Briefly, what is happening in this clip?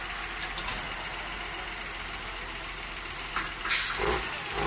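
Heavy off-road trial truck's diesel engine running steadily.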